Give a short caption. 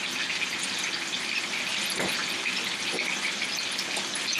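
Chicken thighs frying gently in bacon fat in a nonstick pan on low heat, giving a faint, steady patter of small crackles and pops.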